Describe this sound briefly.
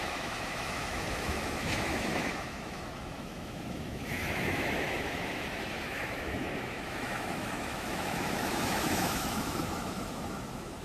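Small ocean waves breaking and washing up a sandy beach among rocks.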